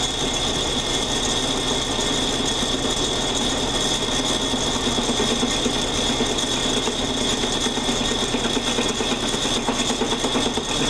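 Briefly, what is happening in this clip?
Lathe running steadily while a tap spinning in its chuck cuts serrations into a bolt pressed against it.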